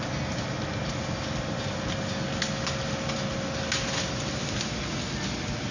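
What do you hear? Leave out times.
John Deere excavator's diesel engine running steadily.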